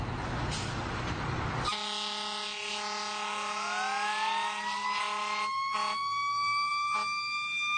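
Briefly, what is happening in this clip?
Fire trucks responding with sirens and an air horn.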